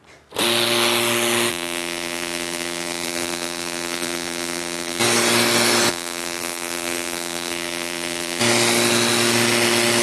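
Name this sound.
vane pump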